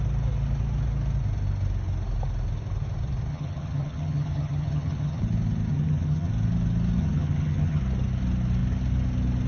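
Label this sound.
truck engine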